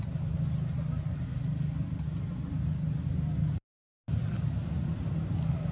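A steady low droning hum with faint scattered high ticks over it. The sound cuts out completely for about half a second around three and a half seconds in.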